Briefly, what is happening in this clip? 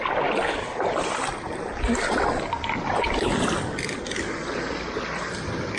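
Shallow water splashing and sloshing in irregular bursts as a hooked black drum thrashes near the shore, over lapping water.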